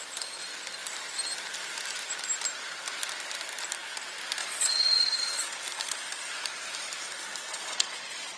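HO scale model passenger cars rolling along the track, a steady rolling hiss with frequent clicks of wheels over rail joints. About four and a half seconds in there is a brief high squeal, the loudest moment.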